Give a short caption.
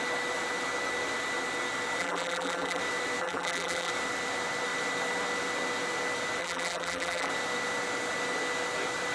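Fishing boat's engine running steadily: a constant drone and hiss with a thin, steady whine through it.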